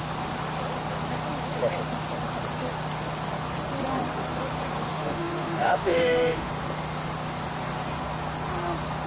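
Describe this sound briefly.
Steady, high-pitched chorus of insects in the surrounding grass and trees, unbroken throughout, with a few faint distant voices now and then.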